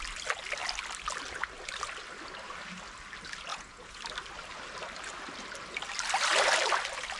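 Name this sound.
waves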